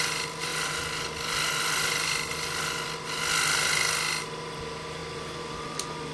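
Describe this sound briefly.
Flat standard woodturning scraper, tilted about 45 degrees, shear scraping wood spinning on a lathe with a light touch.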